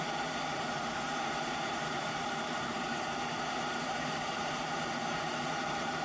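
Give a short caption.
Gas torch flame hissing steadily as it heats a steel gun mainspring to a glow before quenching.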